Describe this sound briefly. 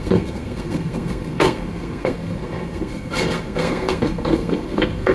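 Fingers and fingernails picking and scraping at the sticker seal of a small cardboard processor box.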